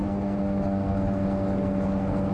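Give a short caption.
Gyroplane's engine and propeller running steadily at a constant pitch, with wind rushing over the microphone.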